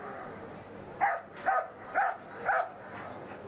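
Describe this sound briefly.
German Shepherd dog barking steadily at a protection helper after letting go of his padded sleeve.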